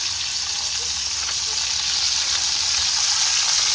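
Janga (river shrimp) sizzling as they fry in hot bubbling oil in a frying pan, a steady hiss that grows a little louder toward the end.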